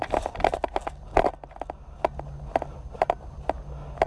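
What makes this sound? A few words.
footsteps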